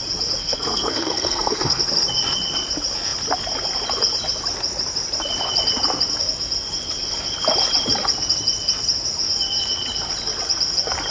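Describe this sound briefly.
Library swamp ambience: a steady high insect drone.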